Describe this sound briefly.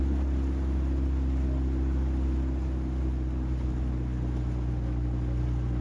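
A motorboat's engine running at a steady speed, a constant low hum of even pitch, over the wash of water.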